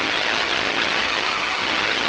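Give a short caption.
Oxy-acetylene carbide-welding torch hissing steadily as its flame heats an aluminium motorcycle crankcase to build up a broken oil drain bolt hole.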